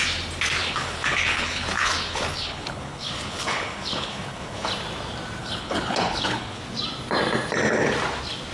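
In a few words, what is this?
parts handling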